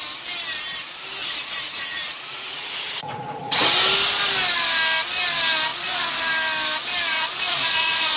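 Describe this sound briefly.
Wood turning on a lathe, a tool cutting and scraping the spinning workpiece: a steady hiss with wavering whining tones that shift as the tool pressure changes.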